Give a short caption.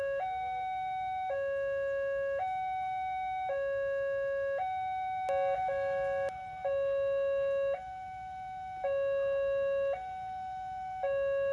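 Railway level-crossing warning siren sounding a continuous two-tone cycle: a short higher note.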